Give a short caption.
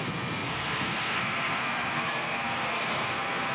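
Steady drone of an aircraft engine, with a few faint steady tones in it.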